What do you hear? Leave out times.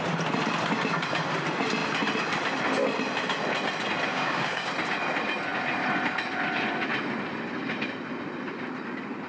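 Steam-hauled train with a C12 tank locomotive passing close by.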